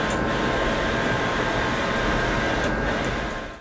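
TrafficJet wide-format inkjet printer running as it prints sign faces: a steady whir with a faint hum, which cuts off abruptly near the end.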